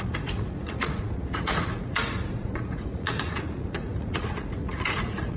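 Fibre-optic cassettes being slid into the pull-out tray of a 1U patch panel and snapped into place: a string of small plastic-and-metal clicks and rattles, with a few sharper snaps about one and a half seconds in and again near the end.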